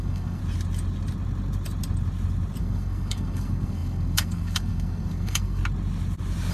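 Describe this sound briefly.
Pickup truck engine idling steadily, heard from inside the cab, with a scattering of short, light metallic clicks and clacks as a dart rifle is handled and loaded with a tranquilizer dart.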